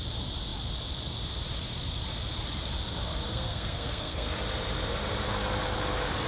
民富路三段, Yangmei Dist. - in the railroad track side
in the railroad track side, traffic sound, birds sound, Cicada cry, The train runs through
Zoom H2n MS+XY
Taoyuan City, Taiwan, 12 August 2017, 16:00